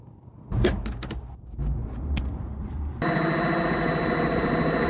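Light metal clicks and knocks of a hex key and tool holder being handled on a lathe's tool post. About three seconds in, a small lathe starts running with a steady mechanical hum and whine that holds level.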